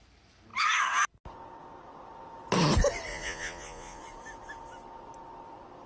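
Two short, sharp sneezes from dogs: a puppy's hissy sneeze about half a second in, then a fuller, louder sneeze from a golden retriever about two seconds later.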